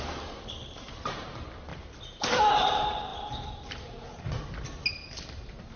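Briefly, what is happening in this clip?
Badminton rally in a large hall.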